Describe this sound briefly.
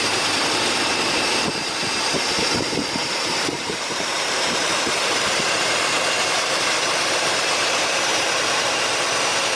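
A 2004 Dodge Dakota's 3.7-liter V6 idling steadily, heard close up under the open hood.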